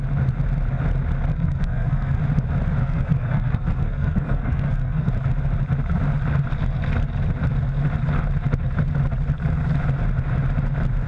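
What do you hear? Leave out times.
Wakeboard skimming across the water at speed, a steady, muffled low rush of spray and wind against the board-mounted action camera in its housing, with a steady low drone underneath.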